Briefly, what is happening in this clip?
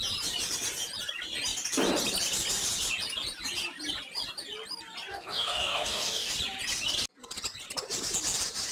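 Budgerigars chattering and warbling, a near-continuous stream of high chirps and twitters.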